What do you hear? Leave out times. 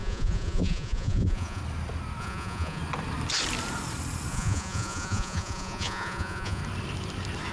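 Crows cawing and other birds calling again and again in the background.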